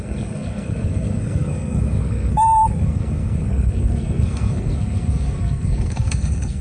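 A single short animal call about two and a half seconds in: one steady, clear tone with overtones, lasting about a third of a second, over a low steady rumble.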